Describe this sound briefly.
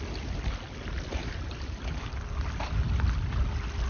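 Wind buffeting the microphone in uneven gusts over a steady rush of floodwater.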